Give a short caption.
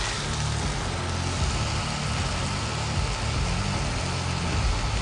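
Burgers and buns sizzling on a hot flat-top griddle, a steady hiss, over a steady low rumble.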